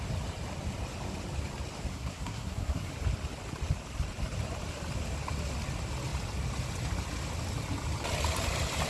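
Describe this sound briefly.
Fountain jets splashing into a large basin.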